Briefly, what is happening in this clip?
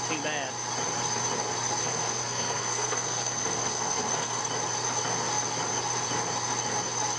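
Metal lathe boring a cast iron part with a homemade boring bar tipped with carbide from a broken end mill, the machine running steadily with a constant high whine.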